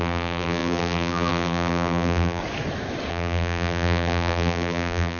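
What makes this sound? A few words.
sea waves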